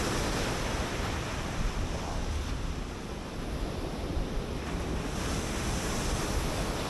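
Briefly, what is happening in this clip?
Sea surf breaking and washing up a sandy beach.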